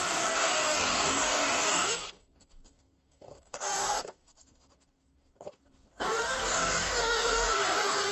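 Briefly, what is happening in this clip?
Parkside cordless drill running a metal hole saw into a hard Granitek composite sink, the motor labouring with a wavering pitch as it cuts.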